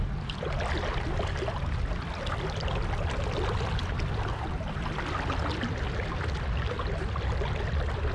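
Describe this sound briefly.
River water running and lapping.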